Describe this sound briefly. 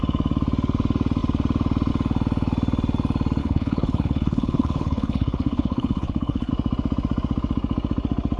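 2018 Yamaha WR250R's single-cylinder four-stroke engine running steadily at low speed in first gear while the bike weaves slowly through cones.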